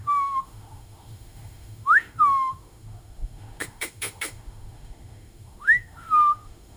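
A person whistling a two-note call three times: a quick rising note followed by a lower held note. A few sharp clicks come in the middle.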